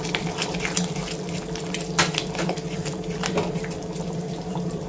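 Thick curry gravy simmering in a pan, bubbling with scattered small pops, stirred with a silicone spatula at first. A steady low hum runs underneath.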